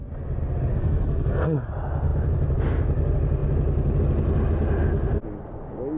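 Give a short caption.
Yamaha R1 sport bike's inline-four engine running at road speed, heard from the rider's own bike with wind rush.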